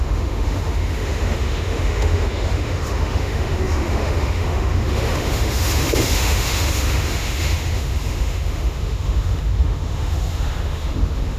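Car cabin noise while driving on wet streets: a steady low rumble of engine and road, with a swell of tyre hiss about four and a half to six and a half seconds in as a bus passes close alongside.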